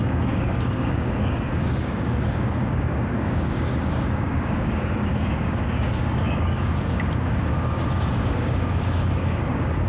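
Steady low rumble of distant road traffic, with a few faint high chirps now and then.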